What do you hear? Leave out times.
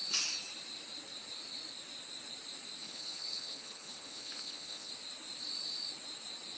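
A steady, high-pitched insect chorus.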